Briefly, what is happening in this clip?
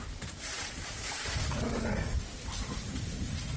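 Greyhounds play-growling as they wrestle.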